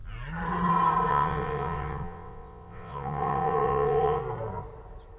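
Red deer stag roaring its deep rutting call, twice: two long roars of about two seconds each, the second beginning about halfway through.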